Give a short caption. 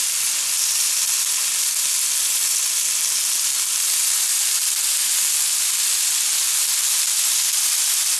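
Thin slices of beef sizzling steadily on a non-stick stovetop Korean BBQ grill pan.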